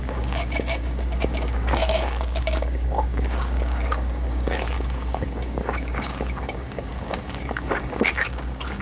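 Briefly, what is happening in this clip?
Close-miked chewing of a mouthful of hard-coated Xylitol pellet gum: the candy shell crunches and clicks irregularly between the teeth. A steady low hum runs underneath.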